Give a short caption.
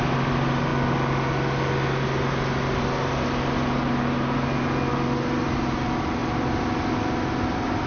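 Steady, loud machine hum: a few held low tones over a rushing noise.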